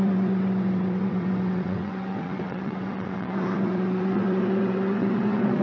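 Car engine running steadily at speed, heard from inside a car's cabin, with an engine note rising slowly in pitch through the second half as it accelerates.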